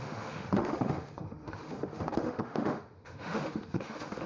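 Cardboard boxes being handled and folded flat: irregular scraping, rustling and flapping of cardboard, roughly once a second.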